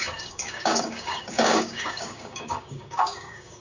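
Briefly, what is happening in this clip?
Wooden spatula stirring peanuts being dry-roasted in a stainless-steel pan.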